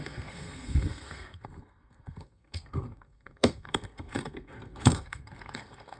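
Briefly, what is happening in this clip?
Clear plastic photocard sleeve pages in a ring binder rustling and crinkling as they are turned by hand, with scattered sharp clicks.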